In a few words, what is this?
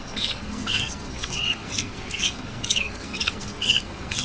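budgie chick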